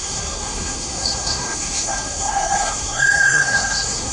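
A rooster crowing faintly once, about halfway through, over a steady high drone of crickets and insects.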